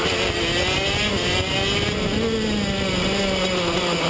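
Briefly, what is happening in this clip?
125cc two-stroke KZ shifter kart engine at racing speed, heard onboard, its pitch climbing and falling over and over as it accelerates and slows through the corners.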